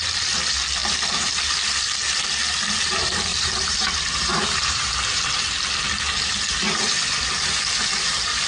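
Barbecue-sauced pork spare ribs sizzling steadily as they sear and warm through, with a couple of faint ticks partway through.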